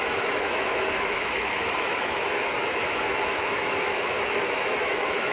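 Handheld hair dryer blowing steadily as the bob is styled, an even hiss with a faint hum.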